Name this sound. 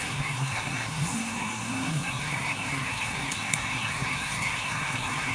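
machine hum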